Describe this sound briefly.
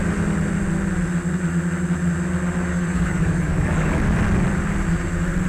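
Multirotor drone's electric motors and propellers buzzing, heard close up from the onboard camera, the pitch wavering up and down as the throttle changes.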